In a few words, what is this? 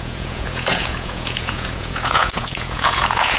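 bread crunch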